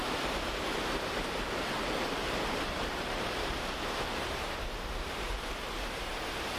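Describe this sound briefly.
Ocean surf breaking and washing in over a shallow beach, a steady rush of water, with wind buffeting the microphone as a low rumble underneath.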